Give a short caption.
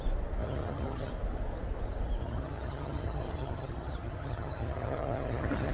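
Outdoor ambience.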